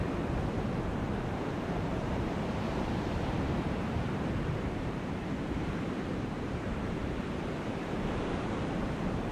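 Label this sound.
ocean surf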